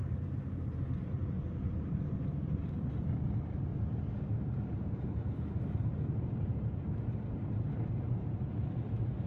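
Steady engine and road rumble inside the cabin of a moving car.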